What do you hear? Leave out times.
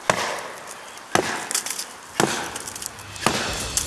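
A Tops Knives Bushcrafter Kukri 7.0 blade chopping into a dry, rotted log.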